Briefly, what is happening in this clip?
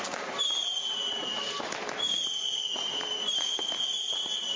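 Fireworks going off: a dense run of bangs and crackling.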